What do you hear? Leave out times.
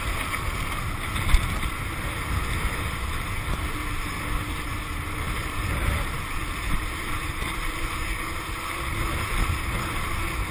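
Electric bike riding over a rough dirt track: steady wind rush on the chest-mounted camera's microphone and tyre rumble, with a few sharp knocks from bumps.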